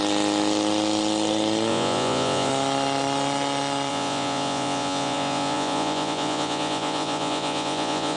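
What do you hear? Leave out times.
Portable fire pump's engine revving up in two or three steps to high speed and running there while it drives water through the hose lines to the target nozzles.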